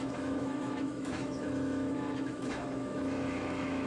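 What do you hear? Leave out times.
Forge running with its blower giving a steady hum over a rushing burn, with scattered sharp clicks through it.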